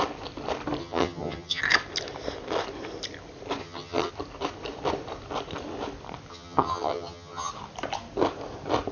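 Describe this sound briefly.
Raw cucumber slices being bitten and chewed close to the microphone: a quick, irregular run of short crunches.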